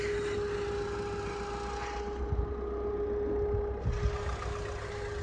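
Suzuki Swift hatchback's engine running at low speed as the car rolls in close by, under a steady hum, with a few low thumps about halfway through.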